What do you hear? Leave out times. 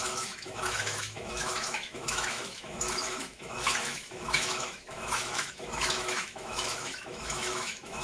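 Electrolux LED17 top-load washing machine agitating a heavy king-size polyester blanket in sudsy water on its heavy wash cycle.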